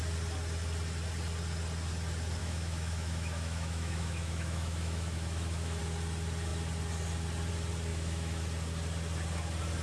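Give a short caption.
Cessna 172's piston engine and propeller at takeoff power through lift-off and the initial climb, a loud, steady drone heard inside the cabin.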